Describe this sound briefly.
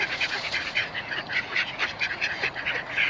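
A flock of waterfowl calling in a constant, rapid chatter of quacks.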